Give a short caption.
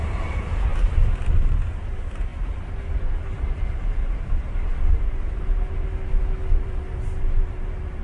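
Cabin noise of a Hino-chassis coach cruising at speed: a steady low engine rumble and road noise with a faint droning tone.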